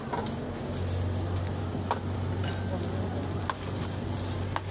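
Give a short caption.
Wok stir-frying over a gas burner.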